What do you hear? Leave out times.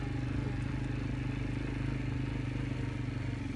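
ATV quad bike engine running under throttle as it is ridden across sand, heard close from the rider's seat.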